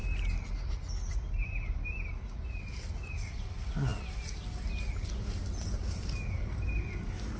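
Outdoor ambience with a small bird chirping: short, slightly falling chirps repeated about every half second, over a low rumble. One brief falling sound comes about three and a half seconds in.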